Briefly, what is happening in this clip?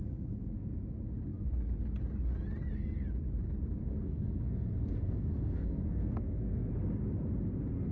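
Airliner cabin noise: a steady deep rumble of engines and airflow.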